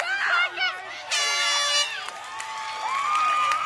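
A short horn blast, under a second long, amid a crowd of spectators shouting and cheering, followed by one long drawn-out shout.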